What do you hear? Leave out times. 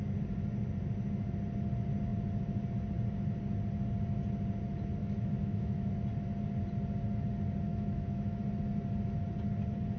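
Boeing 787-10's GE GEnx-1B turbofan engines running at climb power after takeoff, heard from inside the cabin over the wing. A loud, steady rush with a low hum and a fainter, higher steady tone.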